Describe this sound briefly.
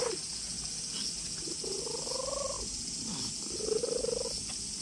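A cat purring while being stroked.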